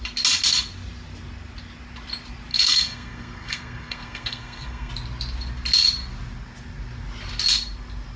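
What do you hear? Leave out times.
Plastic Connect Four checkers dropped one at a time into the upright grid, each clattering down its column to land on the checkers below.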